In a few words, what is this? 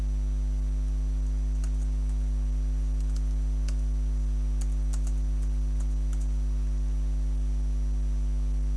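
computer keyboard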